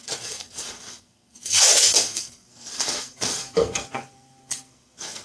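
Clear plastic parts bag crinkling and rustling as it is handled, in several bursts with the loudest about one and a half seconds in, followed by a few short ticks near the end.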